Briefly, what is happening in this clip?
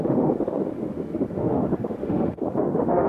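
Wind buffeting the camera microphone in gusts that start and stop abruptly.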